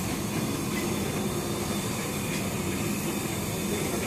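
200 kg-per-hour puffed-rice (muri) machine running: a steady hum and rumble from its rotating steel drum, with the rattle of puffed rice tumbling out of its mouth.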